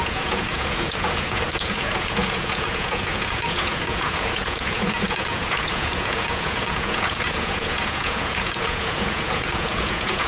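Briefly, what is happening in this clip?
Soft rain pattering on window glass and an empty bucket: many small, scattered drop ticks, with now and then a deeper drop knocking on the bucket, over a steady low hum of distant city traffic.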